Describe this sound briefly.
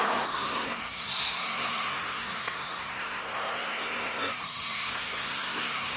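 Hubsan H502S Desire quadcopter's motors and propellers spinning at idle.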